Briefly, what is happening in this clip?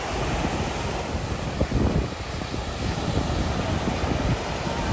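Small surf breaking and washing up a sandy beach, the wash swelling and fading several times, with wind buffeting the microphone.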